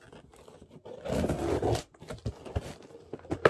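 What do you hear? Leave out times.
Cardboard shipping box being handled and opened by hand.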